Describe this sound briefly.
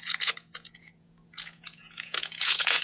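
Yu-Gi-Oh booster pack wrapper being torn open and crinkled by hand.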